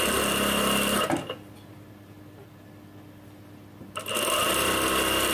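Industrial single-needle lockstitch sewing machine (a plain sewer) stitching a small hem on a knit neckline. It runs steadily for about a second and a half, stops for nearly three seconds, then runs again from about three and a half seconds in.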